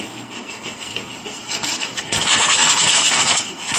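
Hand rubbing over a freshly textured drywall patch. A scratchy scrubbing starts about halfway through, then turns into quick back-and-forth strokes, about four a second, near the end.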